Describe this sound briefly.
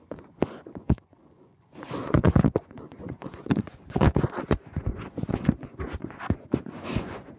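Handling noise from the recording phone being moved and bumped.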